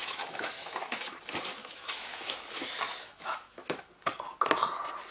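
Crinkling and rustling of plastic packaging as it is handled, dense at first and then breaking into separate rustles and light taps.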